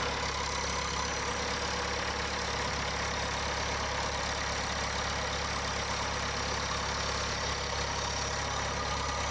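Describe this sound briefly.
Bomag 815-2 asphalt paver's Cummins four-cylinder diesel engine idling steadily.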